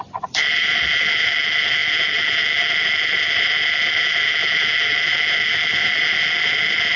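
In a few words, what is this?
electric spinning wheel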